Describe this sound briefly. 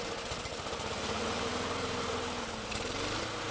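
Walk-behind lawn mower's small single-cylinder engine running and surging.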